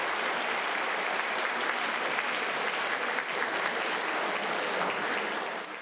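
Audience applauding steadily; the applause fades out at the very end.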